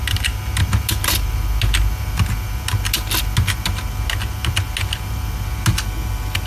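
Computer keyboard typing: irregular keystrokes, several a second at first, thinning out over the last few seconds.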